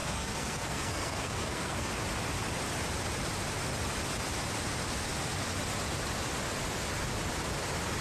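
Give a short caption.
Small mountain waterfall and stream rushing: a steady, even roar of falling water.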